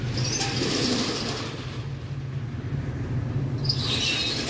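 Street traffic: a steady low engine hum, with two hissing swells of passing vehicles, one about half a second in and another near the end.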